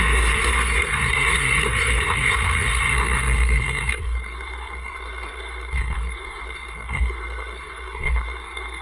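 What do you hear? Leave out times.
Small open-wheel race car's engine revving up and down.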